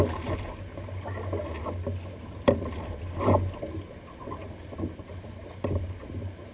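Choppy sea water slapping and splashing against a sea kayak's hull, in irregular bursts with a few sharper slaps, the loudest a little under three seconds in.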